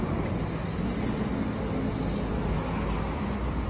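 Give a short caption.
Road traffic in a town street: cars passing and engines running in a continuous rumble.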